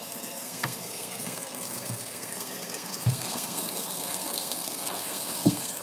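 Hot water running from a bathtub faucet, gushing steadily from the spout into the tub, with a few short knocks as the handle is worked.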